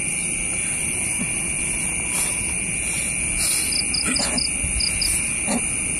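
Crickets and other night insects trilling steadily, with a run of rapid high chirps about four seconds in. A couple of short vocal noises come near the end.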